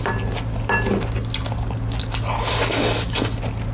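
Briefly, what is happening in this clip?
Close-miked eating of jjajang noodles.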